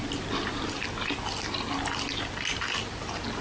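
Close-miked chewing of spicy instant noodles: many short, wet mouth clicks and smacks at an uneven pace.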